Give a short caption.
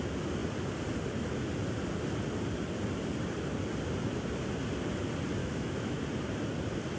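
Loud, steady rush of churning river water with wind buffeting the microphone.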